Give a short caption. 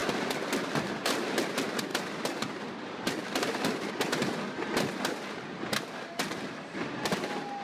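Firecrackers packed inside a burning effigy going off.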